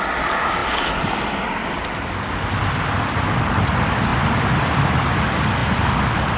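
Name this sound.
traffic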